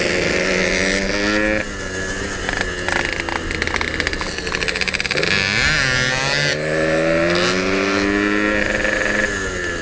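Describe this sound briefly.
Yamaha RX-King's 135 cc two-stroke single-cylinder engine under way. It revs up again and again, the note climbing and dropping back at each gear change.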